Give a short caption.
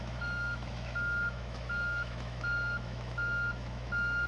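John Deere 60G mini excavator's diesel engine running steadily.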